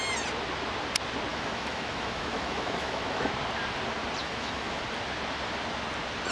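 Snow avalanche pouring down a steep rock face: a steady rush of falling snow and water. A high call falls in pitch at the start and again near the end, and there is one sharp click about half a second in.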